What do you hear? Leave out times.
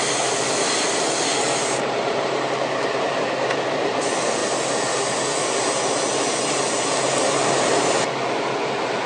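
Steady rushing noise of a hobby spray booth's exhaust fan together with an airbrush spraying paint.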